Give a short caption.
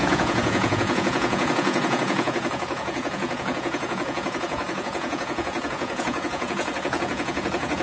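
Singer Simple 3232 portable sewing machine running at a steady speed while sewing a selected pattern stitch.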